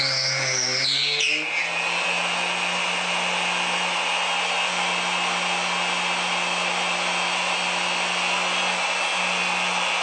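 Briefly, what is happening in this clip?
Plunge router running steadily while routing a mortise in wood.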